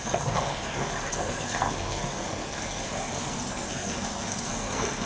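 Kitchen tap running steadily into a stainless-steel sink while watercress is rinsed under the stream.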